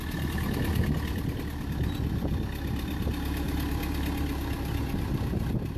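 Rough-terrain forklift's engine running steadily as the forklift pushes a white SUV through floodwater.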